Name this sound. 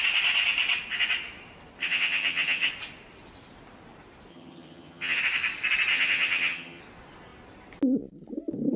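rooster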